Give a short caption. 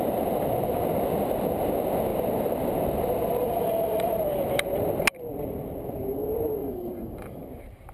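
Wind rushing over a camera microphone during a tandem paraglider flight: loud, steady wind noise with a whistle that wavers slowly up and down in pitch.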